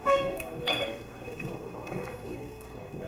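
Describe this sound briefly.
Cutlery against ceramic plates at a dinner table.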